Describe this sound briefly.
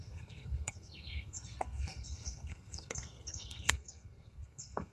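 Small birds chirping.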